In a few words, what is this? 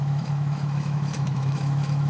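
car engine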